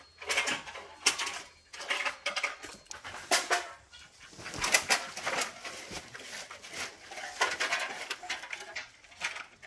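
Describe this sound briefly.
Small dog chewing and crushing an aluminium drink can: irregular crinkling and crunching of the thin metal, in short bursts with pauses.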